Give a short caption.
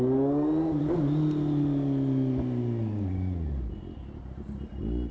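Kawasaki inline-four motorcycle engine pulling under throttle.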